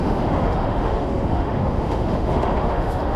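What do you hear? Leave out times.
Wind rushing over the microphone of a camera mounted on a gliding hang glider.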